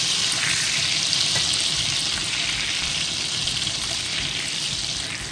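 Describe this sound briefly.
Two sticks of butter sizzling as they melt in a hot pot, the sizzle slowly dying down as the butter melts.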